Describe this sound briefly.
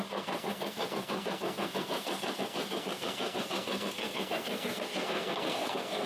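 LMS Jubilee class three-cylinder 4-6-0 steam locomotive working a train, its exhaust beating in a steady, even rhythm that grows louder as it approaches.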